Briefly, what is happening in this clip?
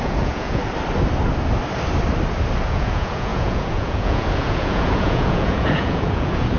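Sea surf washing and breaking over rock ledges, a steady rushing noise, with wind buffeting the microphone and adding a low rumble.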